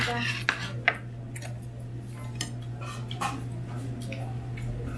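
Scattered light clinks of cutlery and dishes, the first and loudest as a metal spoon is set down in a ceramic plate, over a steady low hum.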